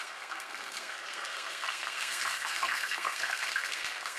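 Minced fish dumplings deep-frying in hot refined oil: a steady, dense sizzling of vigorously bubbling oil.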